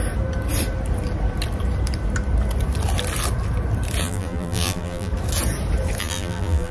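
People eating grilled shrimp: chewing, crackling shells and small clicks and scrapes of cutlery on dishes, many short sharp sounds over a steady low rumble.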